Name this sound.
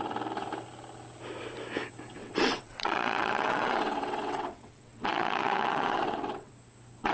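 door stopper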